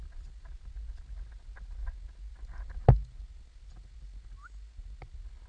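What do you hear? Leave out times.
Footsteps of a hiker walking on a dirt trail, a run of soft even steps over a steady low rumble on the camera's microphone.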